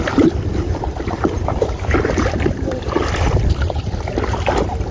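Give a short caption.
Shallow seawater sloshing around a person wading through it, with wind buffeting the microphone. There are a few sharp clicks and knocks from the scoop net and basket being handled.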